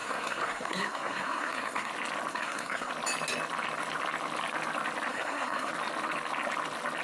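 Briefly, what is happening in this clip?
Fish broth with eggplant and potatoes bubbling and boiling in a metal pot: a steady bubbling hiss, with a few sharp clinks of a ladle against the pot.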